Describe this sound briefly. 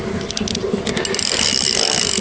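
Spinning reel working while a hooked fish pulls on a sharply bent rod: fast, continuous ratcheting clicks from the reel's mechanism.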